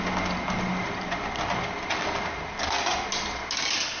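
Screwdriver turning out the screws of a plastic laptop bottom access panel, with small clicks and scrapes, then a few sharper plastic clicks near the end as the panel is lifted off.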